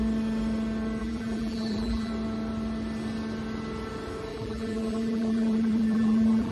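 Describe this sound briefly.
Hydraulic scrap-metal baler running, its power unit giving a steady pitched hum with overtones.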